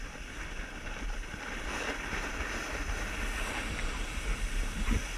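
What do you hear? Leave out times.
Steady hiss of skis or a board sliding and carving over packed snow on a groomed slope, swelling with each turn.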